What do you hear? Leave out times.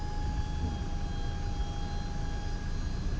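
Ford Transit tipper's electric-hydraulic tipping pump whining steadily while it raises the tipper body.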